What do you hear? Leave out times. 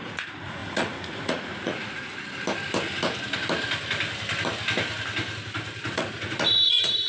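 Cleaver chopping a rooster into small pieces on a wooden log block.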